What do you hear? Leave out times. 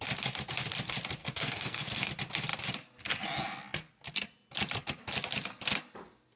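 Olivetti Lettera 32 manual portable typewriter being typed on: runs of rapid key strikes, separated by short pauses, as the typebars hit the paper on the platen.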